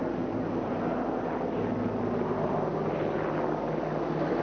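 Eurocopter Tiger attack helicopter in flight, its rotor and turbine engines running with a steady sound made of several even tones over a rushing noise.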